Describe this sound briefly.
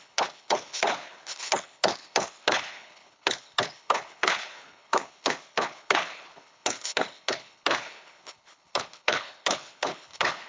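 Hammer driving nails into layered wooden boards.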